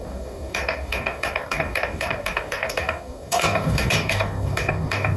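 Quick, even clicks from the Saladmaster oil-core electric skillet's temperature control as it is set to 165 °C, about five a second, with a short break past the middle. A low hum joins in when the clicking resumes.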